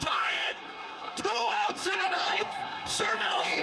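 Speech only: a male TV baseball broadcaster talking over the home-run call.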